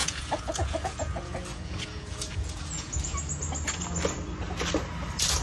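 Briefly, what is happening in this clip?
Chickens clucking in short runs of quick, evenly spaced clucks.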